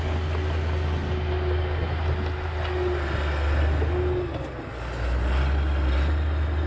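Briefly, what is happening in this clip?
Diesel engine of a heavy earthmoving machine working under load.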